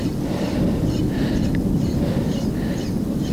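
Wind rumbling on the microphone over small waves lapping around a wading angler, with faint, irregular light ticks.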